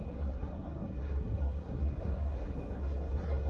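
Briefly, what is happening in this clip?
Alstom Citadis tram running on its rails, heard from inside the car: a loud, steady low rumble with a faint motor hum over it.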